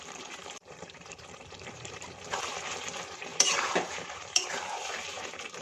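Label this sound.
simmering curry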